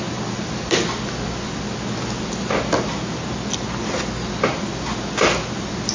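Irregular sharp taps and clicks, about half a dozen, of a toddler's fingers on a plastic high-chair tray as he picks up bits of food, over a faint steady low hum.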